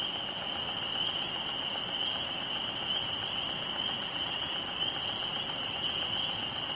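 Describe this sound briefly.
A steady, high-pitched chorus of chirping insects that goes on without a break.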